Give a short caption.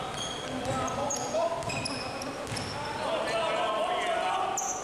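Indoor basketball game on a hardwood court: the ball bouncing, sneakers squeaking, and players calling out, all echoing in a large sports hall.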